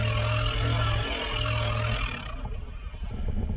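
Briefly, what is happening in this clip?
ATV engine running with changing revs, with stretches of rushing hiss over it.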